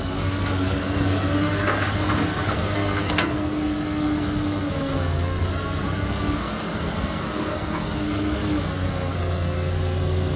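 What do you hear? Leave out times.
Cat 320 hydraulic excavator digging soil, its diesel engine running steadily and its pitch wavering as the hydraulics take load.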